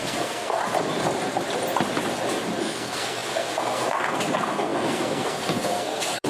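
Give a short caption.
Bowling alley din: balls rolling and rumbling down the lanes and pins clattering on many lanes at once, a loud continuous rumble dotted with knocks.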